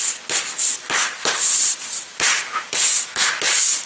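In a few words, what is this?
chalk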